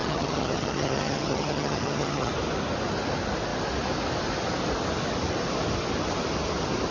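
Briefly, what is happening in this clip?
Mountain creek rushing in whitewater cascades over granite rocks: a steady, loud rush of water.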